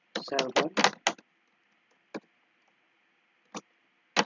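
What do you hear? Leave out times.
Computer keyboard keystrokes.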